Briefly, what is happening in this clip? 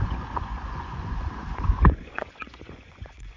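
Creek water washing through a gold sluice box, heard through a submerged microphone: a muffled, low rumbling wash with many small knocks.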